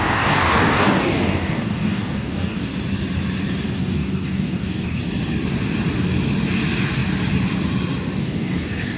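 Airbus A320neo's jet engines in reverse thrust during its landing roll, heard from a distance as a steady low rumble.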